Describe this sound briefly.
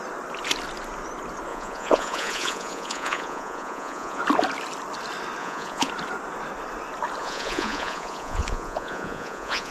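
Water lapping and trickling around a canoe hull.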